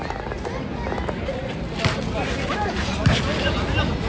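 Volleyball being struck by hand twice: a sharp slap about halfway through, then a louder one about three quarters in, as in a serve and its reception. A murmur of crowd voices runs underneath.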